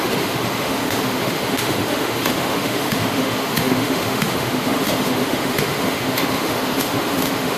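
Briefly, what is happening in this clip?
A small stream running steadily.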